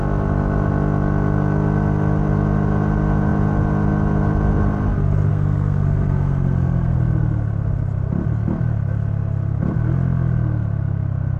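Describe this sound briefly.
Yamaha XSR 125's single-cylinder four-stroke engine through its stock exhaust, heard from the rider's seat.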